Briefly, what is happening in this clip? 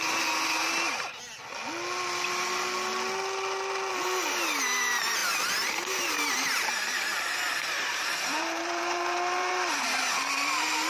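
Electric gear motors of a Huina radio-controlled toy excavator whining as the arm, bucket and tracks move, the pitch wavering and dipping.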